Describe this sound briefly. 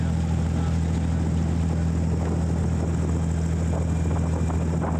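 Diesel engine of an abra, a wooden Dubai Creek water taxi, running steadily under way: a loud, even low hum.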